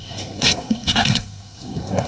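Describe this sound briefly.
A handful of sharp little clicks and taps, spread out, as a small metal hex key and loose screws knock against the plastic housing of a Parkside X20V Team battery pack being taken apart.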